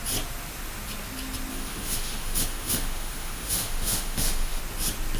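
Graphite pencil scratching on watercolour paper in a series of short drawing strokes.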